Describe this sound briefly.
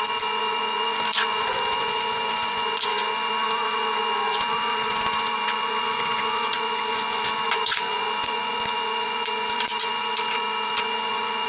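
Irregular clicks and knocks of the cast-iron parts of a freshly painted Craftsman bench vise being handled and fitted together.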